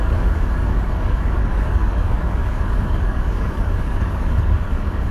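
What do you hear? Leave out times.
Mercedes car heard from inside the cabin, accelerating.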